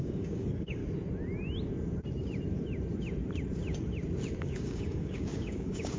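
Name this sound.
bird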